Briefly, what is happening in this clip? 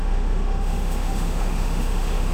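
Solaris Urbino 15 city bus's diesel engine idling.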